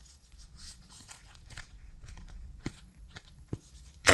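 A small deck of oracle cards being shuffled by hand: faint rustling and light clicks of card against card, with one sharper, louder card sound near the end.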